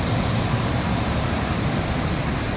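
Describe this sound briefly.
Steady road traffic: vehicle engines running on a busy road, a continuous low rumble.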